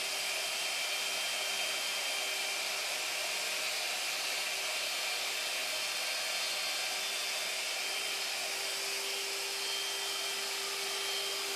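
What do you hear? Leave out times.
Router spindle of a homemade CNC machine running steadily, its bit cutting into a wooden board: an even hiss with a steady mid-pitched hum under it.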